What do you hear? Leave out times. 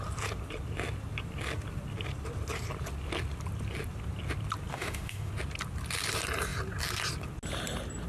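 A person chewing and biting small whole raw fish.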